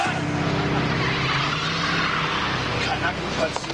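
A car engine running steadily as the car drives along a cobbled street, with tyre noise, dying away near the end.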